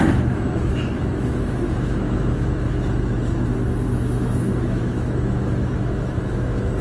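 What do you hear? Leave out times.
Steady low rumble and hum of an MRT train running, heard from inside the carriage.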